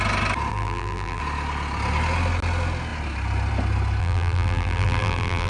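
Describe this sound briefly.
Diesel engine of a JCB 3DX backhoe loader at work.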